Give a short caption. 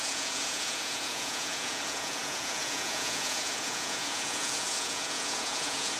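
AH-64D Apache attack helicopters' turboshaft engines running on the ground: a steady, loud rushing hiss with no break.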